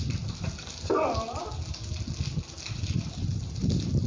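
Gusty cyclone wind buffeting the phone's microphone as a heavy, uneven rumble, with rain falling on the rooftops. A brief voice-like sound comes in about a second in.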